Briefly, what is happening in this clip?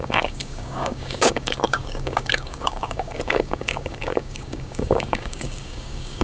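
Close-miked eating of a frozen ice cream cake.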